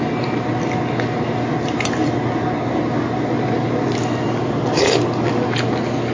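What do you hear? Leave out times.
A person chewing a mouthful of sardine and vegetable soup close to the microphone.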